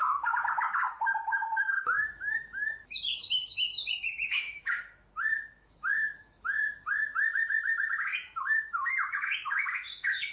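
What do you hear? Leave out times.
White-rumped shama singing: a long run of varied phrases of clear whistles, rapid trills and quick chattering notes, with short pauses between phrases.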